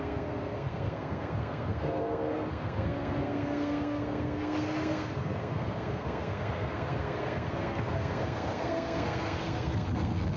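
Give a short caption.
High-performance supercar engines revving up hard as they accelerate away, several rising sweeps one after another.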